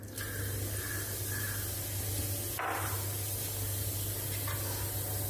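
Pounded cardamom, cinnamon and cloves sizzling in hot oil with bay leaves in an aluminium pressure cooker: a steady hiss that sets in as the spices go in. A short scrape or knock comes about three seconds in.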